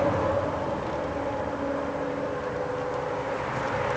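Steady background hum and hiss inside a car's cabin, with a faint steady low tone and no distinct events.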